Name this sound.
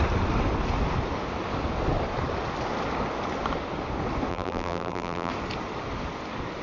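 wind and surf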